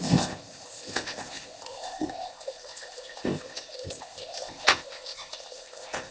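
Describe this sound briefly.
Water running and splashing from an ever-flowing well, like a tap pouring into a basin, with irregular sharper splashes over the steady flow.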